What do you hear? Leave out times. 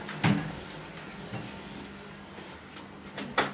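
Footsteps and door handling.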